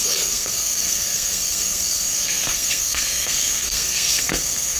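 Crickets chirring steadily, with a few short sharp taps on the concrete, the loudest about four and a half seconds in.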